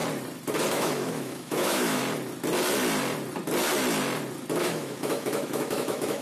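Bored-out 200cc Yamaha Jupiter single-cylinder four-stroke engine, carburetted and breathing through a new open racing exhaust, revved in a string of throttle blips about once a second, the revs falling back after each. Past the middle it settles into a choppy, lumpy idle of about four beats a second.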